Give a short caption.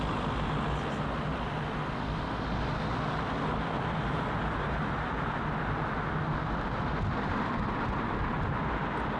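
Steady city road traffic: a continuous rush of car and truck engines and tyres, swelling now and then as vehicles pass.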